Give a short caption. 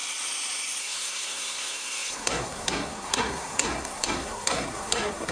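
Hammer blows on the metal power take-off shaft of a Wheatheart 13-inch grain auger, driving the shaft and bearing loose.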